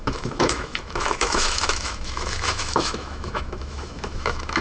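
Hands opening and handling cardboard trading-card boxes: crinkling and tearing of the wrapping, with a few sharp taps and clicks of cardboard.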